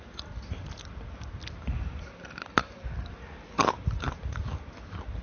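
Close-miked biting and crunching of a hard, chalky grey chunk, with steady chewing between sharp cracks; the loudest cracks come about two and a half and three and a half seconds in.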